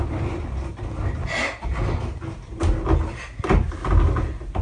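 Wooden climbing holds and board knocking and creaking under a child's weight as he hangs and swings from them, with a few irregular dull knocks.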